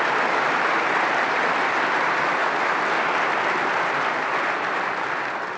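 Audience applauding, a dense steady clapping that dies away near the end.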